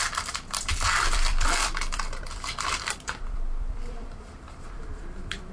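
Foil trading-card pack wrapper crinkling and tearing as the pack is opened and emptied, loudest in the first couple of seconds. After that comes a softer rustle of cards being handled, with a single small click near the end.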